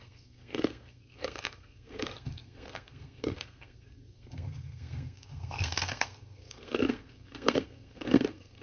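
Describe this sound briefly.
Close-up biting and chewing of a thin sheet of carbonated ice coated in powdery frost: crisp crunches throughout, with two long runs of dense crunching.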